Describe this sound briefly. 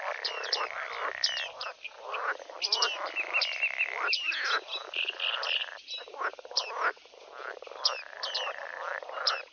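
Bearded reedlings calling: many short, sharp 'ping' calls repeated in quick succession by several birds, over a steady background chorus.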